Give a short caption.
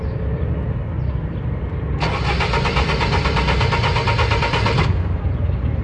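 Suzuki car's starter motor cranking the engine in two bursts of rapid, even churning.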